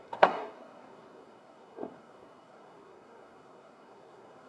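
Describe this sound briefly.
Two sharp knocks of a plastic pot being set into a plastic bowl.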